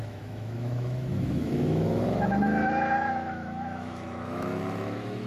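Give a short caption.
Car engines revving and accelerating hard as cars pull away, the engine note climbing and dropping several times.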